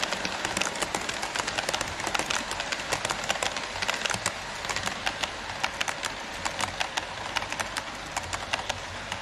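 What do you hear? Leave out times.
HO scale model train running on the track.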